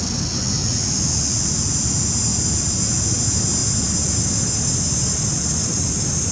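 Steady outdoor ambience: a constant high-pitched drone over a low, even rumble, with no distinct events.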